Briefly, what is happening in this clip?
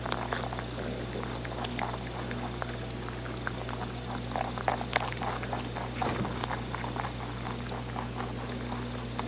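Two rabbits chewing celery leaves.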